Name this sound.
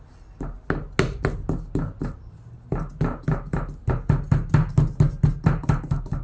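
clay slapping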